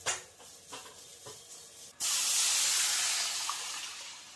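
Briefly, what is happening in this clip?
A few short utensil knocks against the pan.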